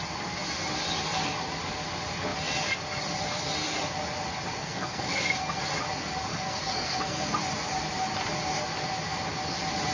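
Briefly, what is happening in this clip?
Belt-driven vertical band saw running steadily and ripping a length of wood into planks, a continuous high whine and hiss of the blade in the wood. Occasional short knocks of timber on the saw table.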